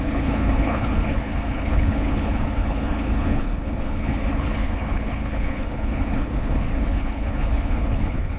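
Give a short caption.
Motorcycle engine running steadily while riding.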